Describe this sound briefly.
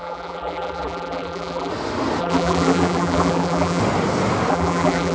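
ICE high-speed train passing at speed.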